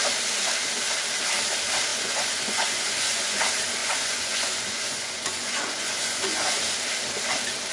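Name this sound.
frying food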